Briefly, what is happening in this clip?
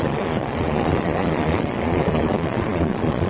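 Sea surf washing and breaking along the shore, with wind buffeting the microphone.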